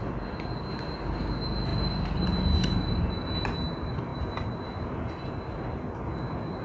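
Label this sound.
cards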